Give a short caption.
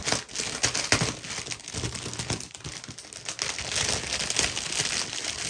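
Plastic packaging of diamond painting drills crinkling and rustling as it is handled and opened.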